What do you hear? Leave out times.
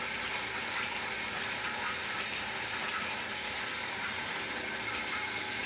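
Metal lathe running, turning a tamarind-wood log as the cutting tool shaves it down into the mortar of a mustard-oil ghani: a steady machine drone with a continuous cutting hiss.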